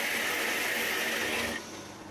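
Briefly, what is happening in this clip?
Milling machine spindle running a boring head.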